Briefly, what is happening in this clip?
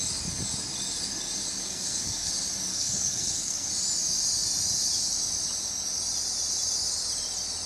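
Two coupled Great Western Railway Class 802 trains running into a station, with a steady high-pitched squeal from the wheels over a low rumble.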